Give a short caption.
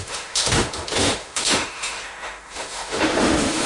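Bubble wrap, plastic packing and a cardboard box being handled and pulled open: irregular rustling and crinkling, with louder crackles and scrapes now and then.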